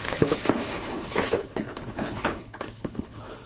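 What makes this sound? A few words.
packaging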